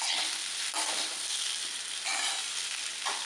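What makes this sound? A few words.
frying pan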